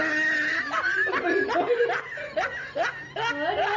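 Women laughing loudly and continuously, in a run of repeated short bursts.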